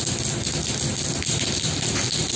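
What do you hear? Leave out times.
Rainwater leaking through a car park ceiling, pouring and splashing onto a wet concrete floor as a steady spatter of drops.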